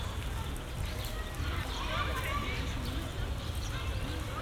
Evening at Bernardinai garden, near kids place